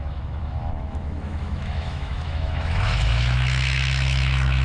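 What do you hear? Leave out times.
Light propeller aircraft engine.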